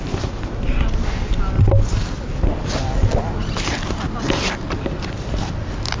Soundscapes > Urban
20251118 Lanzarote MiaRosalia
Ambience, SoundMap, Urban